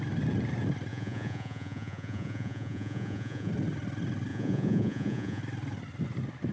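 A motor vehicle's engine running as it drives along, briefly louder about four and a half seconds in, with a couple of short thumps near the end.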